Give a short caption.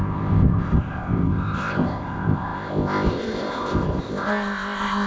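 Mk2 Ford Escort race car's engine pulling hard past.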